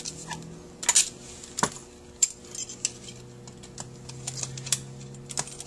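Irregular sharp metal clicks and clinks as a screwdriver works the long top screws out of a Rochester Quadrajet four-barrel carburetor, over a faint steady hum.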